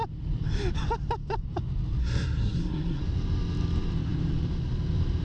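Yamaha SRV250's air-cooled V-twin running steadily as the motorcycle cruises at speed, with wind noise rushing over the rider's camera microphone. The sound is steady and evens out from about two seconds in.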